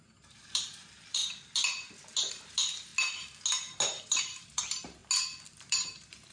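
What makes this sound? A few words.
spoon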